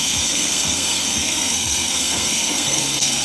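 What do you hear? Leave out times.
Split dried milkfish (daing na bangus) deep-frying in hot oil in a wok on medium-high heat, sizzling steadily.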